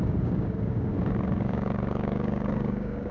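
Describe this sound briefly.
Honda Africa Twin 1100 DCT motorcycle's parallel-twin engine under way.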